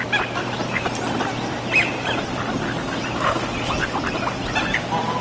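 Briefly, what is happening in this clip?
Pond ambience of geese honking and ducks quacking: many overlapping calls throughout, over a steady low hum.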